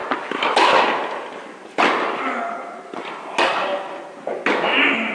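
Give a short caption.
Tennis ball struck by rackets and bouncing on the court during a rally: about six sharp pops, each echoing in a large indoor hall.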